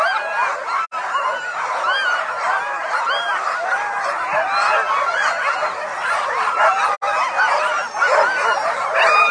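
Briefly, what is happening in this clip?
A dense chorus of many Alaskan husky sled dogs yelping and barking over one another, the eager excitement of teams in harness waiting to be let go.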